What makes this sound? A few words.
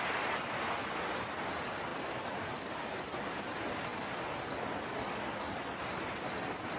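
cricket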